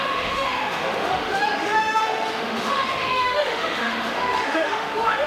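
People talking in a large hall over a low steady hum, with a few short knocks near the end.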